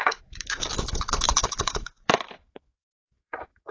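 Two dice rattling and clattering as they are shaken and rolled: a dense run of clicks for about two seconds, then a few scattered clicks as they come to rest.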